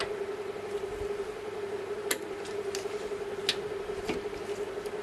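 A steady hum of unclear origin, with a handful of light, sharp clicks and taps from a wrench and bleeder hose being handled at a scooter's brake caliper bleed nipple.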